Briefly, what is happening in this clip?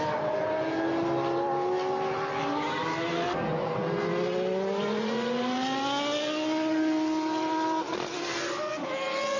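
Several go-karts running together, their engine notes overlapping and rising and falling in pitch as the drivers speed up and slow through the corners.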